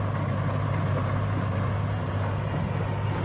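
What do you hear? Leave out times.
Tractor engine running steadily as it pulls and drives a small square baler through its PTO shaft, with a low hum that slowly grows louder as the tractor draws nearer.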